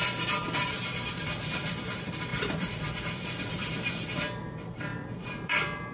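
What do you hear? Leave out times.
Power tools working metal.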